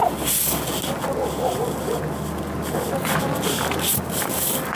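Hens dust bathing, scratching and flicking dry dirt and straw: irregular bursts of scratchy rustling and patter, the loudest about half a second in and again a little after four seconds in.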